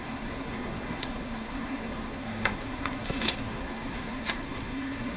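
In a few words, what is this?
budgie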